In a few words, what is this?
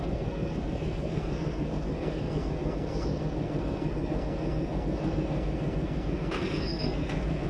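diesel locomotive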